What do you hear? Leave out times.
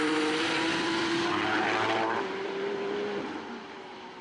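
Mercedes-AMG One's 1.6-litre turbocharged V6 hybrid engine passing at speed on track. Its note climbs slowly.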